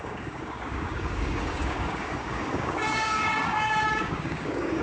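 Wind and road noise from riding on a motorcycle in traffic. About three seconds in, a vehicle horn honks for about a second, with a short break in the middle.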